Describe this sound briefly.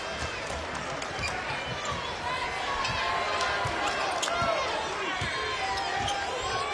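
Basketball dribbled on a hardwood court, with many short sneaker squeaks and a steady crowd murmur in a large arena.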